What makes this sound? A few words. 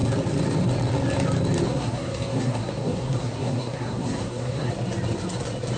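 engine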